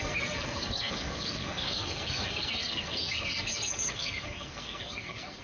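Small songbirds chirping and singing over a faint background hiss, fading out about five seconds in.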